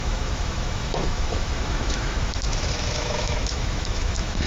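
Fingernails picking at old, crumbling tape on a cardboard box, heard faintly: one sharp click about a second in, then a scatter of small ticks and a brief rustle near the end.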